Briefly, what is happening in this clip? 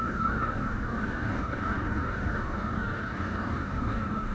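Suzuki DR650's single-cylinder engine running steadily on the move along a gravel road, with road and wind noise.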